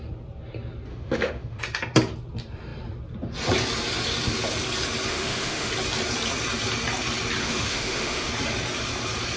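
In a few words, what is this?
toothbrush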